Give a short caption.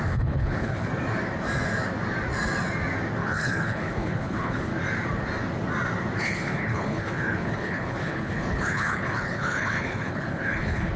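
Crows cawing over and over from a tree, many short caws overlapping throughout.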